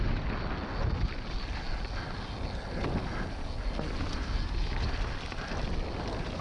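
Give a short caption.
Wind buffeting the microphone of a bike-mounted action camera over the rumble and rattle of a Yeti SB150 full-suspension mountain bike descending a dry dirt trail. There are a few sharp knocks from bumps.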